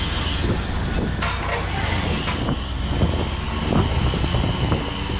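Shrimp trawler's diesel engine running steadily under a hiss of wind and sea, with a few short knocks from the deck.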